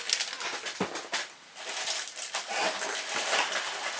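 Clear plastic bags crinkling and hard plastic kit parts knocking as they are handled, with two sharp clicks, one at the start and one about a second in.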